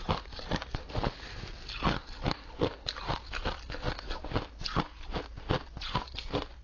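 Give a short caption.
Ice being bitten and chewed.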